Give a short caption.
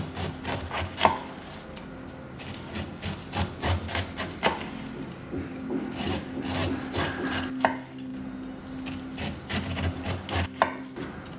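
A kitchen knife slicing the tough rind off a whole pineapple on a wooden chopping board: runs of quick, rasping cuts through the rind, with the blade knocking the board, broken by short pauses between strips.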